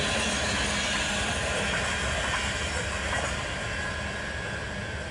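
Freight cars rolling past on steel rails: a steady rumble of wheels on track with a few clicks, easing off near the end as the last car goes by.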